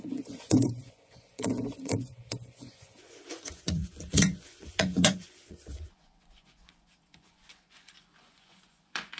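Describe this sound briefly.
Metal clicks, clinks and knocks from a hand tool and a three-jaw chuck as the chuck is unfastened and worked off a mini lathe's spindle.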